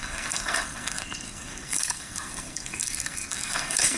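Hands rubbing thick chilli masala paste onto a raw whole chicken: irregular wet squishing clicks and smacks, the loudest about four seconds in.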